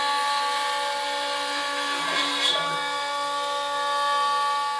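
CNC router cutting walnut on a roughing pass with a 1/4-inch bit: the spindle runs with a steady whine, with brief rising and falling tones as the cutting head moves.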